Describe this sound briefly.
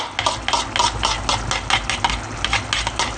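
Metal spoon scraping and tapping against a bowl in a quick run of clicks as beaten eggs are scraped out into the pot, with two more taps a little later. Underneath, a pot of tomato sauce simmering with a steady low sizzle.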